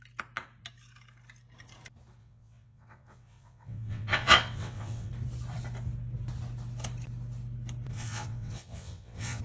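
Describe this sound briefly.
Glass dishes and cutlery clinking and knocking on a stone countertop.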